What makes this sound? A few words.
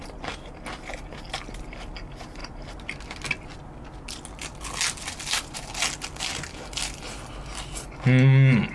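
chewing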